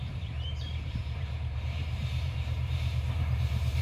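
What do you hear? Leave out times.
Diesel locomotive's engine drone, low and steady, growing louder as the train approaches along the track.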